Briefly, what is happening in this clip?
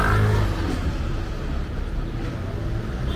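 Road traffic passing close by on a busy town street: cars, vans and a motor scooter driving past in a steady rumble.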